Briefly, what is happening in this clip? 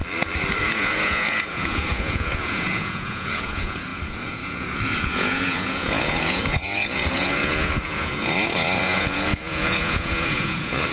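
Motocross dirt bike engine at race pace, heard from the rider's helmet: the revs climb and fall over and over as the throttle is worked, with many sudden short drop-offs where the throttle is chopped.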